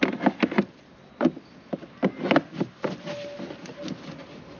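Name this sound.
plastic lid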